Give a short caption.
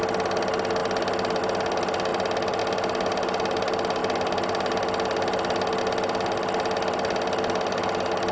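Film projector running: a steady mechanical whir and fast clatter with a constant hum.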